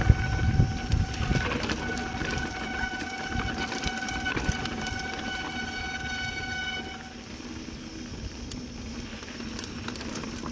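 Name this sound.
bicycle brakes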